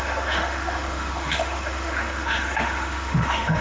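Steady electrical hum and hiss of a desktop recording setup, with scattered faint ticks and two short, louder soft knocks close together near the end.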